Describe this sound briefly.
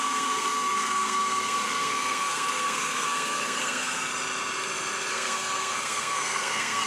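New Holland tractor diesel engines running.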